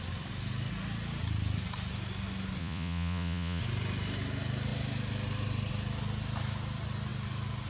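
Steady low rumble of an engine running, with a faint high hiss over it.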